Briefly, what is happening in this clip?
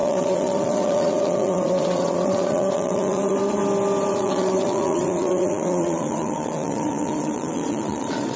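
A steady motor drone whose pitch shifts slowly a few times.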